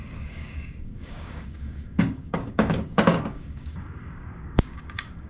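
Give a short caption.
Several short bursts of aerosol brake cleaner sprayed through a straw onto the ignition contact-breaker points to clean them.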